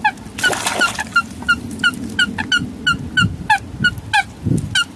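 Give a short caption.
Coots calling.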